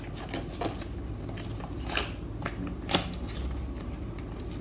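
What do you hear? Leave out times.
Light handling of cardboard packaging and paper leaflets: scattered soft taps and clicks, with a brief papery rustle late on.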